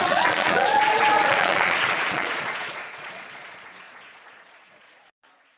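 Audience applauding at the end of a spoken-word poem, with one voice giving a held cheer in the first second or so; the clapping dies away over the last few seconds.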